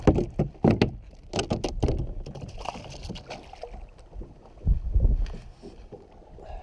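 Sharp knocks and thumps on a plastic kayak's deck as a small northern pike is handled, then a splash about two and a half seconds in as the fish is dropped back into the water, and a heavy low thud a couple of seconds later.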